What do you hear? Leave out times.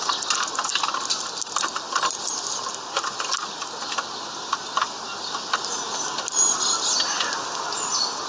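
European greenfinch cracking and husking sunflower seeds in its bill: a steady, irregular run of sharp clicks and crackles.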